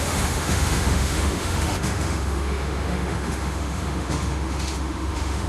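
Diesel farm tractor engine running steadily at a low idle-like drone.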